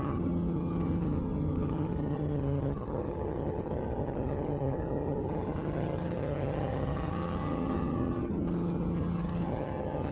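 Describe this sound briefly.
Yamaha MT-10's crossplane inline-four engine pulling hard through the gears, its pitch climbing and dropping back at each upshift.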